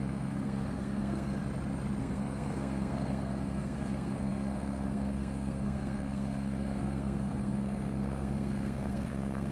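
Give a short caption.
Air-ambulance helicopter running on the ground with rotor turning: a steady low rotor and engine hum under a high turbine whine.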